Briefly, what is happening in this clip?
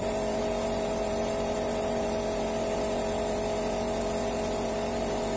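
Small piston air compressor running steadily under the high, even hiss of a gravity-feed spray gun spraying paint.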